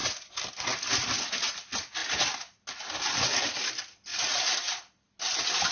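Aluminium foil crinkling and rustling in irregular stretches as it is pulled open with tongs and a fork, stopping briefly about two and a half seconds in and again near the end.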